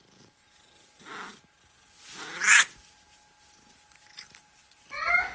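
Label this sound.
cat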